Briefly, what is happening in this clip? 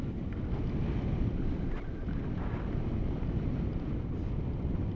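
Airflow buffeting the microphone of a selfie-stick camera on a paraglider in flight.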